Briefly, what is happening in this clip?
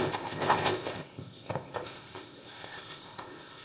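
Electric sewing machine stitching blouse fabric in runs.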